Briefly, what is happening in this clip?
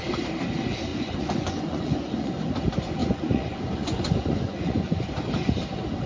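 Narrow-gauge railway carriages running along the track with a steady rumble and rattle.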